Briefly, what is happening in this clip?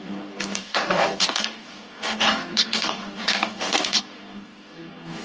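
A scatter of small clicks and taps from tools handled on a cedar fence board as it is measured and pencil-marked and a speed square and circular saw are set on it for the next cut.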